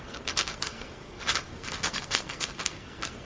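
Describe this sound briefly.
Plastic layers of a MoYu AoFu WRM 7x7 speedcube clicking and clacking as it is turned fast. The turns come in irregular flurries of quick clicks with short pauses between them.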